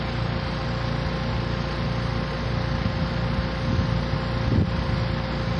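Outdoor unit of a 1988 Tempstar R-22 heat pump running steadily: the compressor humming under the whirr of the condenser fan, in cooling mode while it is recharged with refrigerant. A brief knock comes about five seconds in.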